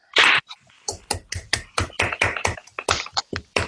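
Hand clapping heard over a video-call connection: a steady run of about five sharp claps a second, each cut off short, with one louder burst near the start.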